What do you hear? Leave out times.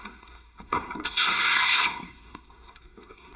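Cordless drill driving screws through aluminum heat-transfer plates into the underside of the subfloor, in short bursts with clicks between them.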